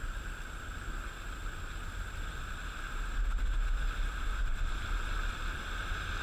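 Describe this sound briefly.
Steady wash of shallow seawater around the wading angler.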